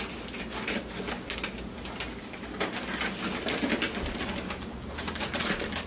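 A toy's package rustling and crinkling in irregular bursts as it is handled and tugged at by hand.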